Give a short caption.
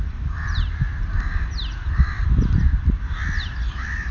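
Birds calling.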